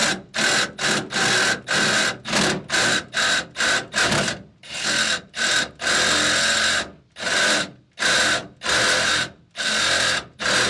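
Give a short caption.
Reciprocating saw (Sawzall) cutting through a metal fuel line.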